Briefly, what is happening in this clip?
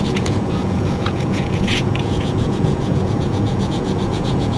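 Very fine 2000-grit sandpaper rubbed lightly over the painted surface of an acrylic icon board, a faint scratchy sound in a few spells of short passes, smoothing down a tiny raised spot before sealing. A low steady hum runs underneath.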